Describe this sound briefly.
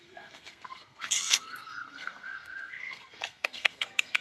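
Farmyard animals calling.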